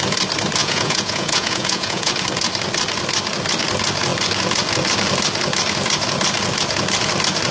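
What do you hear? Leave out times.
Side-cut anchor chain making machine running steadily, its tools forming wire into chain links with a rapid, continuous metallic clatter.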